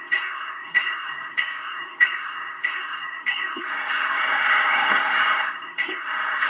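Athearn Big Boy model steam locomotive's sound decoder ringing its bell, about one and a half strikes a second, then sounding its steam whistle: one long blast about three and a half seconds in and a second blast starting near the end.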